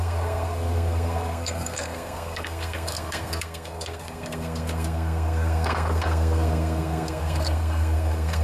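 Small metallic clicks and taps of a lawnmower carburetor's throttle linkage and rods being handled and hooked into place, in clusters about two to four seconds in and again around six seconds. A steady low hum runs underneath.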